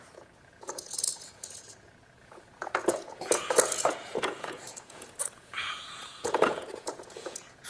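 Plastic toys on a baby's activity walker tray clattering and clinking in irregular bursts as the baby slaps and spins them, among them a clear plastic rattle ball.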